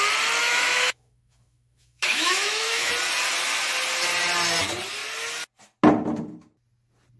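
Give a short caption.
Angle grinder with a cutting disc running and cutting into a plastic barrel, in two long loud bursts with the pitch sliding as it spins up and bogs. After a few knocks, farmyard animal calls follow outdoors.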